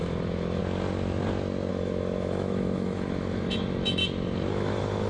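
Yamaha Mio scooter's single-cylinder engine running steadily while riding, its pitch rising slightly about four and a half seconds in. Brief high chirps come twice, once at the start and once about three and a half seconds in.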